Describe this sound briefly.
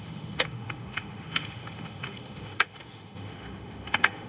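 Small irregular clicks and ticks of wires and screws being worked into a screw terminal block on a pool pump's control board, a few sharper ones standing out, over a low steady background hum.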